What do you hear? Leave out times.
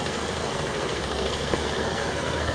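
Motor vehicle engine running steadily with a low hum.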